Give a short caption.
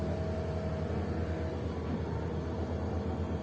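Caterpillar 120K motor grader's diesel engine idling steadily, heard from the operator's cab.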